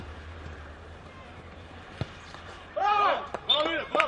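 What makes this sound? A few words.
football players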